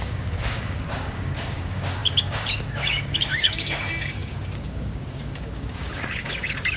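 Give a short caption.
A flock of budgerigars chirping and chattering in short, scattered bursts.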